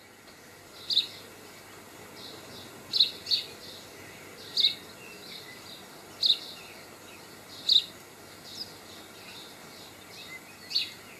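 Eurasian bullfinch giving short, high calls, one every second or two, over a faint steady background hiss.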